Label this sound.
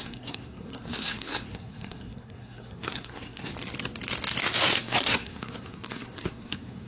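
wrapping paper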